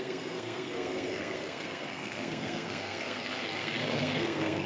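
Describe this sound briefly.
Tri-ang TC Dock Shunter model locomotive running on its track, a steady small electric motor hum with the rattle of its plastic wagons and wheels over the rails, swelling slightly now and then as the train comes nearer.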